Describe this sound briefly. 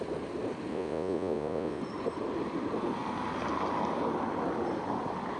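Wind buffeting the microphone of a camera on a moving bicycle: a dense, fluttering rush.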